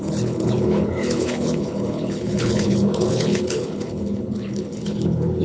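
A kitchen knife chopping on a thick wooden board: a sharp knock at the start, then irregular taps. A steady low hum runs underneath.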